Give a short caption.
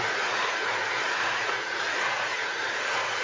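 Dyson V8 Absolute cordless stick vacuum running on its maximum setting with the small roller attachment, cleaning car floor carpet. The sound is a steady high whine over a rushing hiss.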